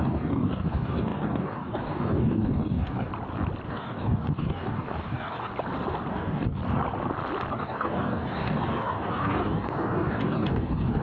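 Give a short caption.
Gale-force wind buffeting the microphone in gusts, over the rush and splash of rough sea water around a sea kayak.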